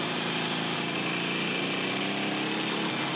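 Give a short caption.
Harley-Davidson Iron 883 Sportster's air-cooled V-twin running steadily as the bike is ridden along a street.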